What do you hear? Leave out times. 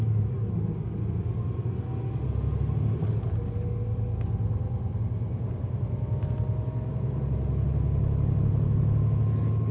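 Cummins ISL9 diesel engine and ZF Ecomat automatic transmission of a 2010 NABI 40-SFW transit bus, heard from on board.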